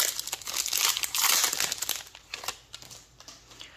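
Foil trading-card pack wrapper crinkling as it is torn open and pulled off the cards. The crinkling comes in several irregular strokes, loudest in the first two seconds, then fades to a few faint rustles and clicks.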